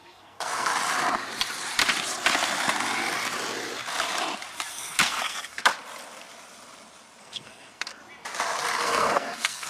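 Skateboard wheels rolling over concrete, broken by several sharp clacks of the board striking the ground and a concrete ledge during a trick attempt, then the loose board rolling away.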